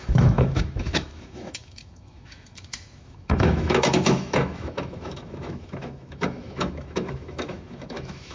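Hand tools clicking, knocking and rattling against the metal and plastic under a car's trunk lid while a 10 mm nut holding the third brake light is taken off. There is a sharp knock about half a second in, a burst of rattling knocks around four seconds, then lighter scattered ticks.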